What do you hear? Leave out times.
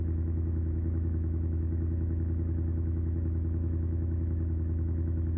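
A 2024 Ford Mustang Dark Horse's 5.0-litre V8 idling steadily through its quad exhaust just after a cold start.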